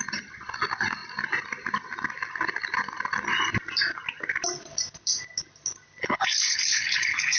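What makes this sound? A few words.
frying oil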